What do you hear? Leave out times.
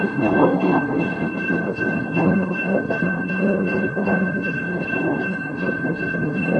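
Railroad level-crossing warning bell ringing in rapid, even strokes, the sign that the crossing is active for an approaching train.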